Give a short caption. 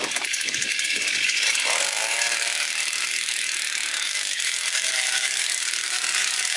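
Single-cylinder 49.9 cc two-stroke petrol earth auger running under throttle as it bores into hard, dry soil.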